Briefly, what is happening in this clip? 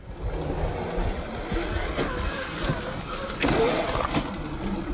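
RC rock crawlers, a Traxxas TRX-4 Defender and an Axial SCX10 III Jeep, working over boulders: a steady low rumble of running gear and tyres on stone.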